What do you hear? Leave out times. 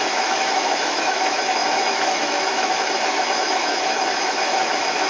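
1959 KitchenAid KD-12 dishwasher running behind its closed door: a steady pump-motor hum with water churning and spraying inside the tub.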